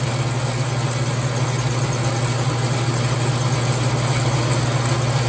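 Logan lathe running steadily with a small milling cutter taking a flat off a workpiece held in the lathe milling attachment, fed slowly by hand on the cross feed: a steady low hum with a broad hiss over it.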